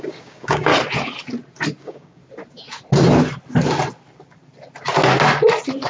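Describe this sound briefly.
Cardboard case being opened and shrink-wrapped hobby boxes lifted out and stacked: irregular rustling, scraping and light knocks of cardboard boxes set down on a glass counter.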